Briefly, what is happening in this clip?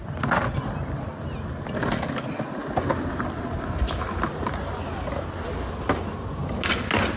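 Skateboard wheels rolling on concrete, with repeated sharp clacks and clatter of the board hitting the ground.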